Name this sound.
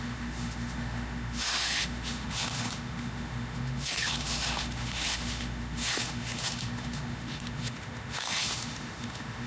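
slime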